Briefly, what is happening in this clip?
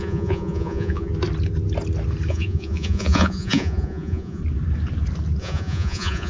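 Light water sloshing around a floating plastic bait bucket while a live baitfish is taken out and hooked.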